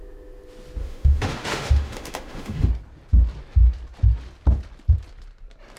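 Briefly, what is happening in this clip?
Plastic and cloth laundry bags rustling and crinkling as they are handled.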